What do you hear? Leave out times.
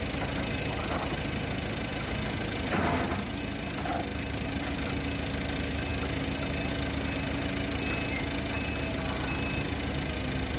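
Link-Belt 160 excavator's diesel engine running steadily.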